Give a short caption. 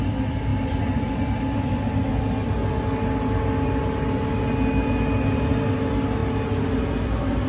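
El 18 electric locomotive standing at a platform, giving off a steady hum with a few held tones over it and a couple of faint knocks.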